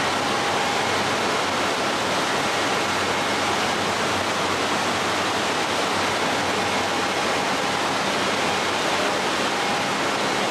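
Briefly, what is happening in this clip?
Steady rush of water pouring and splashing into a koi tank from its inflow, churning the surface, with a faint steady hum under it.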